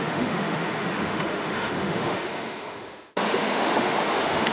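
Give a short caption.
Shallow mountain stream running over stones: a steady rush of water.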